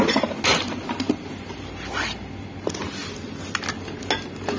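Scattered light knocks, clicks and rubbing as hands handle a speaker cabinet and its amplifier board with its wires. The cabinet's own woofer gives out no sound: it is the part that is not working.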